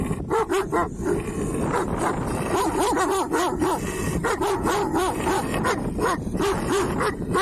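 Several large shepherd dogs barking at each other in a rapid, overlapping run of barks, about two to three a second, with no break.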